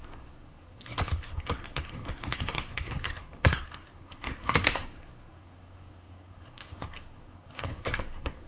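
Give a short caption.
Typing on a computer keyboard: runs of quick key clicks with pauses between them, over a faint steady hum.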